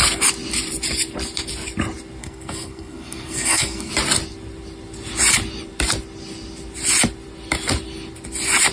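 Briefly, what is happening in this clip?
Pokémon trading cards sliding against one another as a pack's cards are flipped through one at a time.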